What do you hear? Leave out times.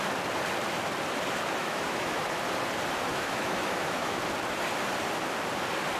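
River rapids rushing over rocks, a steady, unbroken noise of white water.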